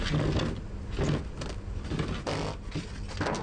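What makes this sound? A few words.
ceiling panel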